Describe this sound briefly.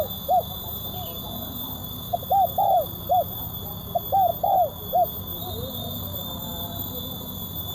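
Spotted dove cooing.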